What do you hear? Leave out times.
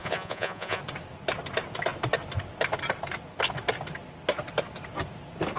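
Dry kibble clinking and rattling in stainless steel dog bowls as it is portioned out: a quick, irregular run of light clicks.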